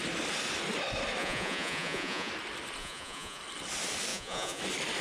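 Waves washing on a shingle beach, swelling about a second in and again near the end.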